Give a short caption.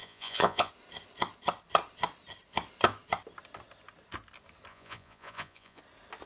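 Handling clatter from the opened Xbox One power brick's circuit board and plastic housing.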